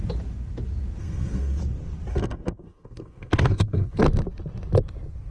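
Clicks, knocks and rubbing as gloved hands push rubber spark plug caps back onto the plugs of a mower's Kawasaki engine, which is not running. There is a low rumble of wind on the microphone at first, and the handling noises come in a quick run from about two seconds in.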